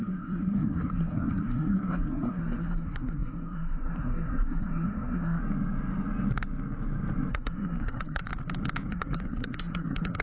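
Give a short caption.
Wind rushing over a camera mounted on a road bike's handlebars, with road rumble from the tyres as the bike rides at racing speed.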